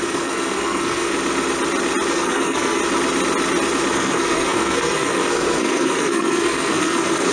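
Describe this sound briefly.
A 1990 Kawasaki ZXR250's 250 cc inline-four idling steadily through an aftermarket BEET exhaust and silencer.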